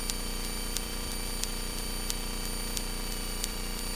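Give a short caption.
Steady drone of a Carbon Cub FX-3's engine and propeller at taxi power, heard through the aircraft's intercom audio with an electrical hum.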